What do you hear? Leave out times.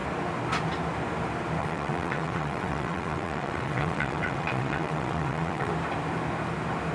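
Running noise heard inside the cab of a DB class 139 electric locomotive on the move.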